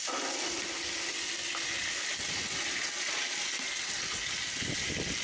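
Oil-seasoned food sizzling steadily on a preheated gas grill, with a few low bumps near the end.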